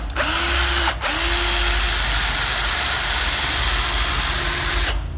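Hitachi 12V cordless drill-driver running free with no load. Its motor cuts out briefly about a quarter second in and again at about a second, its whine rising back each time it restarts, then stops sharply about five seconds in.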